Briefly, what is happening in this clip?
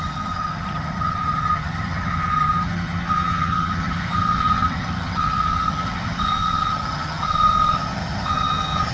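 Caterpillar 924G wheel loader's diesel engine running as the machine works and moves.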